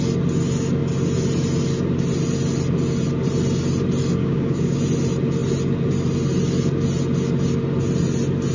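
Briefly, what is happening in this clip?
Airbrush spraying in a run of short hisses, the trigger released briefly between them, over a steady low hum.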